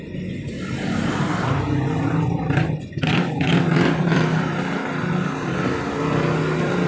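An engine running with a steady low drone that swells about half a second in, with a few sharp knocks of the metal radiator being set down on a bucket about two and a half to three and a half seconds in.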